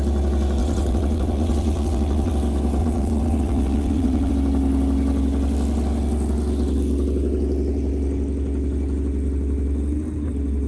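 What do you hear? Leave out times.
Vintage race car engine running at a loud, steady idle with a strong low rumble.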